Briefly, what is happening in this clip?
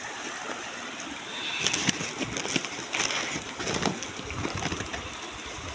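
Stream water running steadily.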